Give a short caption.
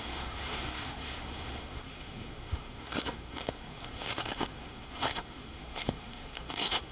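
Barbed felting needle stabbing over and over into a needle-felted wool cat head, each stab a crisp punching click.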